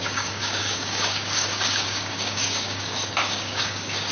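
Soft rustling of satin ribbon being pulled off its roll and handled against the bouquet's wrapping paper, with a small click about three and a half seconds in, over a steady low hum.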